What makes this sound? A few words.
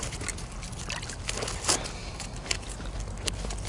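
handling noise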